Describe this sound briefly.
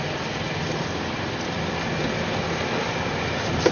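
Car cabin noise from inside a taxi driving slowly through city streets: a steady low engine and road rumble.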